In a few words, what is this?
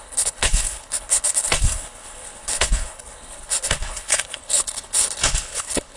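chopping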